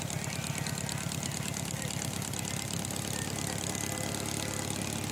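Air-cooled Volkswagen flat-four engine of a home-built VW trike idling steadily, with an even rapid pulse.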